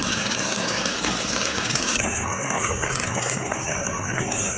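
Spiced gravy boiling and bubbling in a wide metal pan, with a few soft plops as fried besan-coated leaf rolls are dropped into it.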